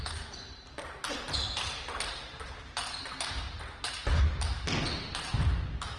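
Table tennis rally: the celluloid ball clicks sharply off paddles and the table in quick succession, with thumps of players' feet on the wooden floor and short squeaks of their shoes.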